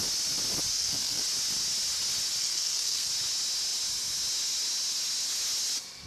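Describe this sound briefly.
Steel shell of a scroll compressor being cut.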